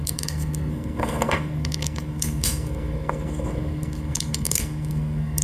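Plastic LEGO bricks clicking and clacking as the pieces of a small speaker are pressed together and it is set down on a table: a scatter of sharp clicks, the loudest a little under two and a half seconds in and another cluster about four and a half seconds in.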